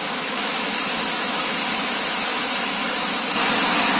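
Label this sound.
rapids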